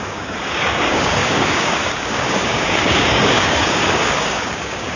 Lapping waves of the sea.
Шум прибоя недалеко от устья реки Тамица.
Arkhangelskaya oblast', Russia, 15 June 2015